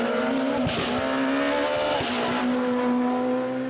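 A Skoda Fabia S2000 rally car's 2.0-litre naturally aspirated four-cylinder engine accelerating hard out of a corner. The engine note climbs, drops sharply at a quick upshift about two seconds in, climbs again and drops at another shift near the end, with a few short cracks along the way.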